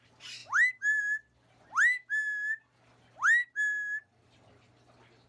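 Yellow-naped Amazon parrot whistling the same two-part phrase over and over: a quick upward swoop followed by a short held note. It repeats about three times, then stops a little over three and a half seconds in.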